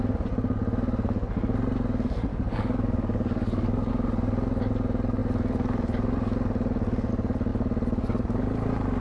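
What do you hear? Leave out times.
Yamaha Ténéré adventure motorcycle's engine running at nearly steady revs under way, with scattered clicks and crunches of stones under the tyres.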